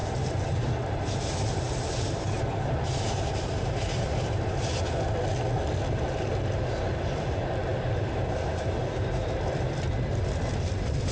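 Passenger train carriage running at speed, heard from inside: a steady low rumble of wheels on the rails, with several short bursts of hiss in the first half.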